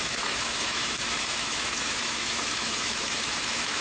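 A thin stream of hot boiling water pouring steadily into a plastic bowl of dry ramen noodle blocks, giving an even splashing hiss.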